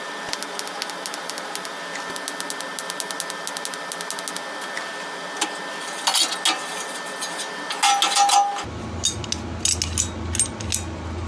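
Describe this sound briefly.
TIG welding on a sheet-steel stove body: faint crackling ticks over a steady thin whine.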